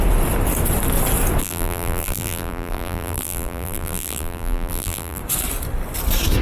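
Irregular crunching footsteps on a trail, roughly one every half second to a second, over a faint background hiss.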